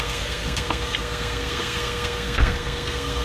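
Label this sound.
rumble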